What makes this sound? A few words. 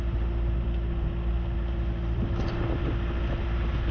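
boat engine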